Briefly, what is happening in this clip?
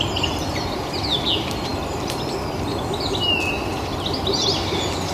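A flock of Eurasian siskins twittering while feeding.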